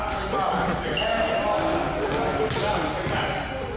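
A basketball bouncing a few times on a gym floor, the sharpest bounce a little before three seconds in, among voices of players and spectators calling out in the echoing gym.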